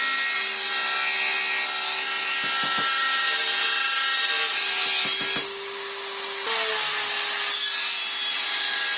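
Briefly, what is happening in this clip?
Power saw running and cutting through wooden boards: a steady motor whine under load, mixed with the noise of the blade in the wood.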